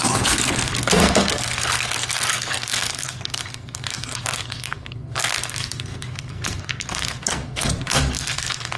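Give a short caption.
Plastic wrappers of two Peanut M&M's packs crinkling as they are pulled from a vending machine's delivery bin and handled.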